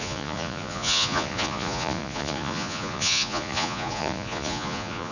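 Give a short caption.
Automatic double-sided wire crimping machine running its cycle: a steady mechanical din.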